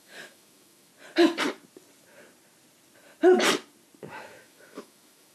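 A person with a cold sneezing twice into a tissue, the first about a second in and the second, louder, about two seconds later, followed by a few faint breaths.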